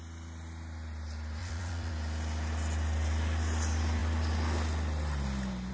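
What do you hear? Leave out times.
Snowmobile towing a loaded sled drives up and past.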